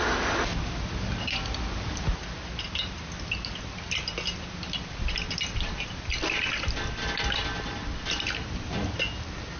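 Fingers swishing freshly cut radish microgreens in a glass dish of cool water: faint small splashes and drips, busiest about six and a half seconds in.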